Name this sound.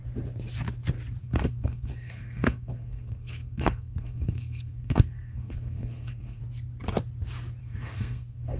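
trading cards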